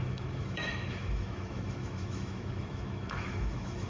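Kitchen clatter from rolling out chapati dough and cookware: three sharp knocks, at the start, under a second in with a brief metallic ring, and about three seconds in, over a steady low hum.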